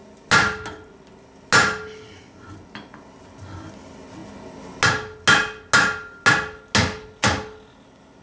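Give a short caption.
Hammer blows on a glowing hot hook held over the horn of an anvil, bending it, with the anvil ringing after each blow.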